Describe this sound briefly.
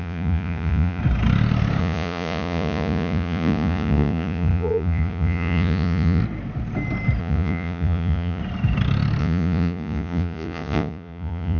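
Light dump truck's diesel engine running steadily under load as its hydraulic hoist tips the bed and soil and rock slide out of the back.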